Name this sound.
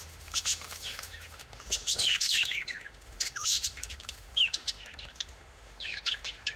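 budgie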